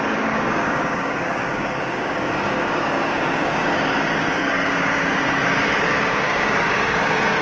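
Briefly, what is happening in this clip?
Diesel engine of heavy demolition machinery running steadily, with its pitch wavering slightly and no crashes of debris.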